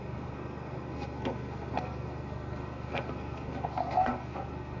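Scattered light clicks and knocks of plastic electric-fence reels being picked up and handled on a metal bar, with a short squeak about four seconds in, over a steady low hum.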